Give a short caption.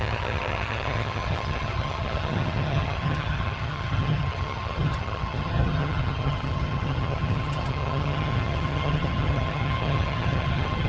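Airbus A321neo jet engines running as the airliner rolls along the runway: a steady engine whine over an uneven low rumble.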